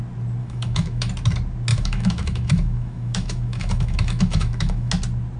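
Typing on a computer keyboard: irregular clusters of key clicks starting about half a second in and stopping shortly before the end.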